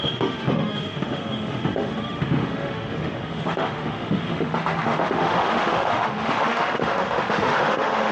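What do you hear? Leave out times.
Fireworks going off.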